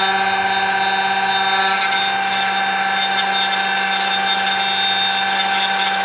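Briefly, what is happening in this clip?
Router motor in a hand-guided copy carver running steadily at high speed while its bit cuts a groove along the outline of a part: a steady high-pitched whine whose tone shifts slightly now and then.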